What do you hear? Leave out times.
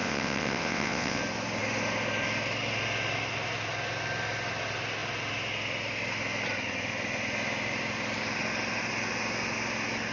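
Small petrol engine of a Stanley hydraulic power unit being started on the choke.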